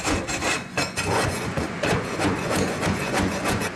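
Long-handled floor scraper rasping over a wooden subfloor as carpet pad is cleared, in quick repeated strokes about three a second. The scraping stops about three and a half seconds in, leaving a faint steady hiss.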